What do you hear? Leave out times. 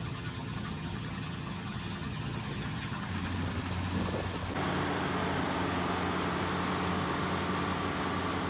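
International Axial-Flow combine harvesting wheat: a steady low engine drone with the hum of its threshing machinery.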